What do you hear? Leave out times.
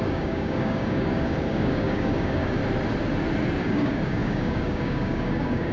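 Strong typhoon wind blowing in steady gusts, surging louder now and then.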